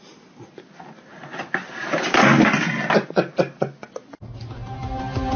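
Several sharp knocks and a clatter of small hard objects being bumped, the loudest a little under two and a half seconds in. A faint steady hum follows near the end.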